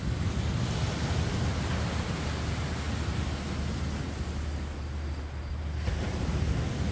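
Steady roar of sea surf on a beach, with wind rumbling on the microphone.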